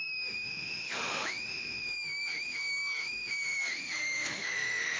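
A slingshot-ride passenger screaming in terror: one long high-pitched scream, a short break about a second in, then the scream resumes and turns into a run of short wavering yelps before it stops near the end.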